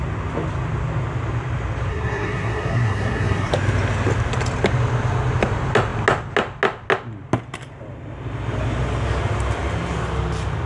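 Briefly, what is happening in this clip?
Sharp metallic taps from work on a metal link watch bracelet.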